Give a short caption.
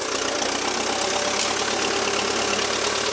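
Valmet 86 iD tractor's diesel engine running steadily at low throttle under load while its front blade pushes through brush.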